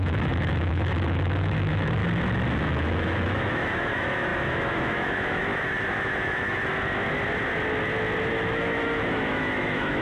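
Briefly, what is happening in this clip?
Dirt late model sportsman race car's engine heard from inside the cockpit, very loud.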